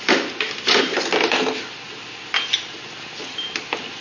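Pliers clicking and clinking against the engine while twisting a spark plug wire boot loose and pulling it off: a handful of scattered sharp clicks, a few with a brief metallic ring.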